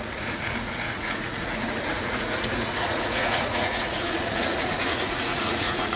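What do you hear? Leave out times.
Tenshodo Union Pacific Big Boy 4-8-8-4 brass model locomotive running on the track: its electric motor and gears whirr with the wheels running on the rails, swelling and fading.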